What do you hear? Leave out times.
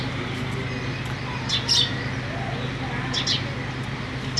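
Small birds chirp in short, scattered bursts over a steady low hum.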